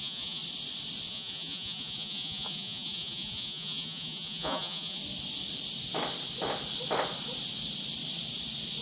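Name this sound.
fishing reel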